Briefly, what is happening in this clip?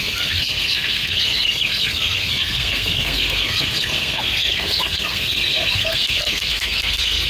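A large flock of young kampung chickens, about seven to eight weeks old, peeping and cheeping all at once: a steady mass of many overlapping high, short calls.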